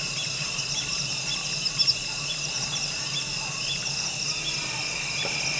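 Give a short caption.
Night chorus of trilling insects: several steady high trills and a pulsing chirp.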